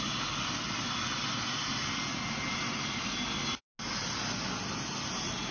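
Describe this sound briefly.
A helicopter's turbine and rotor running close by: a loud, steady whir mixed with rushing noise.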